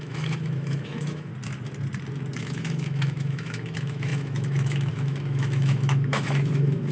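Plastic parcel packaging crinkling and rustling as a small package is handled and opened, in scattered crackles, over a steady low hum.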